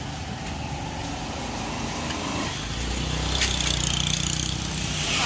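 Motor vehicle engine running amid street traffic, growing louder about two and a half seconds in and then holding a steady hum.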